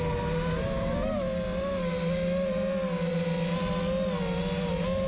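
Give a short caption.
FPV quadcopter's brushless motors and propellers whining steadily, the pitch wavering slightly as the throttle changes, heard from the camera mounted on the drone.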